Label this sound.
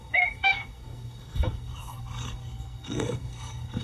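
cat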